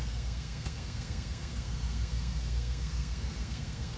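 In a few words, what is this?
background rumble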